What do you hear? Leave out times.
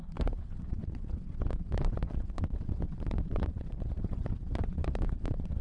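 Wind buffeting a phone microphone on a moving bicycle, a loud low rumble with many knocks from the bike jolting over rough, muddy ground.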